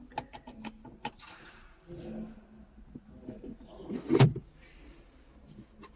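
Manual gear lever of a car being worked by hand: a series of light clicks and clunks in the first second or so, then one loud clunk about four and a half seconds in.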